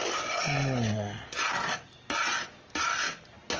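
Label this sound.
stirring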